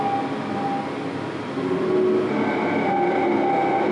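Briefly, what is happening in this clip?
Train running: a steady rumble with several sustained high whining tones, played back as the installation's soundtrack in a tiled room.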